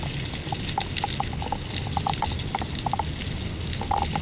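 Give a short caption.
Underwater sound picked up by a camera in its waterproof housing during a freedive: many faint, irregular clicks and crackles.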